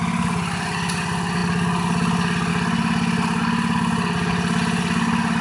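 An engine running steadily at idle: an even, low hum with a fast, regular pulse.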